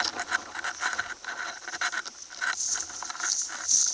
road marker made of rod and some cellophane bag...recorded with contact microphone